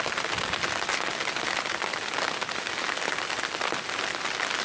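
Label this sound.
rain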